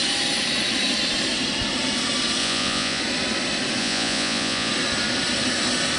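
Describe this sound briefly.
Eurocopter EC135 helicopter's twin turbine engines and rotors running up on the ground before lift-off: a turbine whine climbing slowly in pitch.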